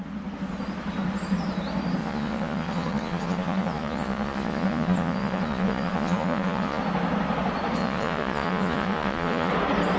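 Steam train approaching from inside a tunnel: a steady, muffled noise of exhaust and running gear that fades in and grows gradually louder as it nears the portal. Small birds chirp faintly above it.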